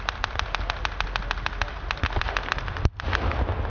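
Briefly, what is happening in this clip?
Blank-firing small-arms gunfire in a staged battle: many sharp cracks in quick, irregular succession.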